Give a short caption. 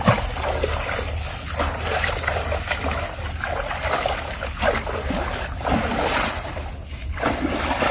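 Shallow river water splashing and sloshing around a person wading and moving a metal pot, with a few short knocks.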